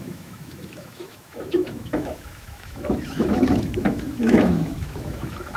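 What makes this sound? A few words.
water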